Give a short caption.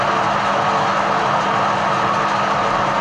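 Edgwick metal lathe running with a steady motor hum and gear noise.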